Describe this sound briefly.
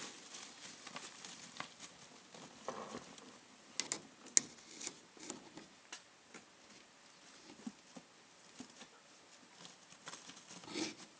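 Rats moving in a nest of shredded paper.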